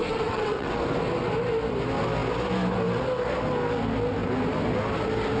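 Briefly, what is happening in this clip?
Pro2 short-course off-road race trucks racing around a dirt track, their engines revving up and down under a steady loud din.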